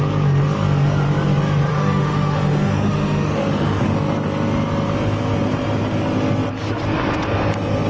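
Yamaha off-road vehicle's engine running at a steady pitch as it drives along a dirt track, with a brief cluster of knocks and rattles about seven seconds in.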